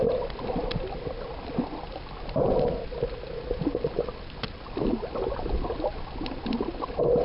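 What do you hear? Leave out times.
Muffled underwater sloshing and gurgling of water moving around a camera held just below the surface.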